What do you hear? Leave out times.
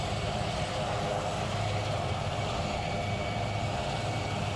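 Two RAF Puma helicopters running on the ground with rotors turning: a loud, steady turbine whine with a thin high tone over the churning of the rotor blades.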